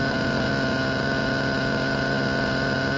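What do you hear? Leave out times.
Nitro (glow-plug) engine of a 1/8-scale RC buggy idling steadily on the stand.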